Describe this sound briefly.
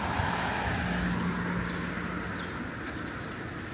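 City street traffic.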